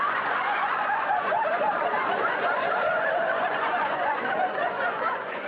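A studio audience laughing at length, many voices together, easing off slightly near the end.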